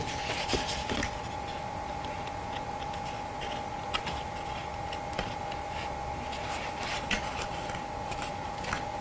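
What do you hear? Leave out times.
Cardstock being handled.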